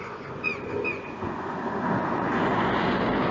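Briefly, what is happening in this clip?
A car passing on the road.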